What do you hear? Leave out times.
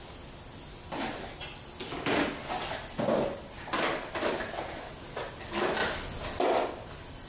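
Packaging and small items being handled on a table during an unboxing: rustling and light clatter.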